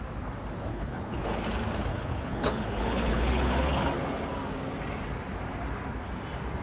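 City street traffic, with a van's engine rumbling past close by and swelling to its loudest about three and a half seconds in. A single sharp click sounds just before the van passes.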